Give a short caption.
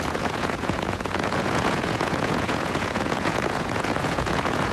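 Steady rain falling on a flooded concrete yard and garden plants: a dense, even hiss of drops splashing into standing water.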